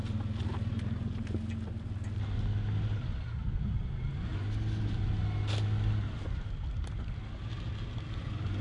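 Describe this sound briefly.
Engine of a lifted off-road SUV running at low revs as it crawls over rocks, the revs rising and easing now and then. A few sharp knocks sound over it.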